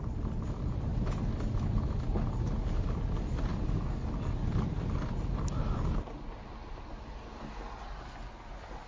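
Car cabin rumble while driving, with scattered ticks and knocks. About six seconds in it cuts off suddenly to a much quieter, steady hiss.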